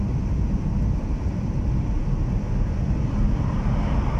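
Steady road and engine rumble of a moving taxi heard inside its cabin, with a brief swell of hiss about four seconds in.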